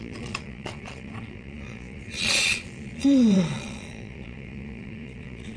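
A person's quick breath in, then a short, falling, pitched vocal sound like a sigh or a 'hmm', over a faint steady hum.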